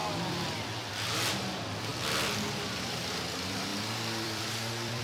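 Several compact demolition derby cars running and revving hard in the arena, their engines blending into one loud, continuous drone that rises and falls. Two short hissy bursts about a second and a half and two and a half seconds in.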